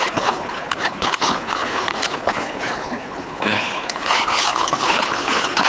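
Snowboard sliding over thin, packed snow, a continuous scraping hiss broken by many sharp clicks and scuffs from the board's base and edges.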